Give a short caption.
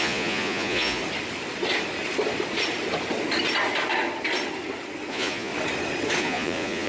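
Loud machinery running.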